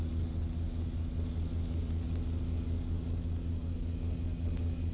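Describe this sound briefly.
Cabin noise of a de Havilland Canada DHC-6 Twin Otter on approach: its two PT6A turboprop engines and propellers giving a loud, steady drone with a deep hum and a faint high whine above it.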